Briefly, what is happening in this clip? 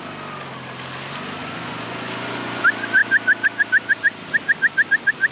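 Dog yelping in quick runs of short, high-pitched yelps, several times over.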